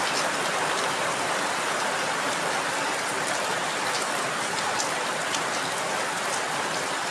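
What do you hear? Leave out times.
Heavy rain falling steadily.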